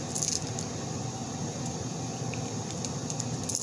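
Steady low room hum, with a few faint clicks and rustles from a small plastic lip gloss being handled, near the start and again near the end.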